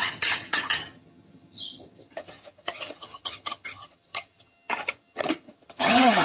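Yogurt and fried onions spooned into a plastic blender jar, with clicks, knocks and scrapes of the spoon against the jar. Near the end the blender motor runs in one short pulse, its pitch rising and then falling as it spins up and stops, to grind them into a paste.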